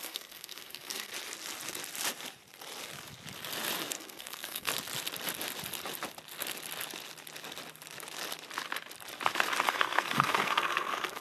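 Paintballs being poured into a paintball marker's hopper: a continuous crinkling, rattling clatter, loudest near the end, with some balls spilling.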